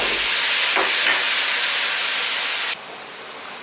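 Stir-fry sizzling in a hot wok as a metal ladle tosses pork and mushrooms in oyster sauce, with a couple of ladle scrapes about a second in. The sizzle cuts off suddenly near the end, leaving a fainter hiss.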